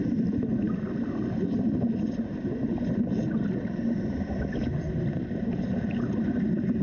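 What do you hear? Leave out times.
Underwater wet stick welding heard through a camera's waterproof housing: a continuous muffled bubbling roar from the arc and its gas bubbles, with a few short breaks.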